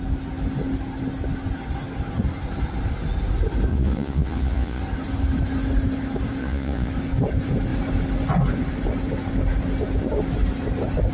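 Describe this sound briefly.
Heavy diesel engines of mobile cranes running steadily, a constant low hum over a gusty rumble of wind on the microphone.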